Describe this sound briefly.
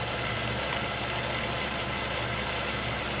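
Chicken pieces sizzling as they fry with garlic in oil in a nonstick pot, steady throughout, with short scraping ticks and taps as they are stirred and turned.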